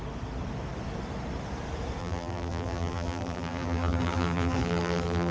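Road traffic on a city street, cars passing with tyre and engine noise, growing louder in the second half as a vehicle's engine comes closer.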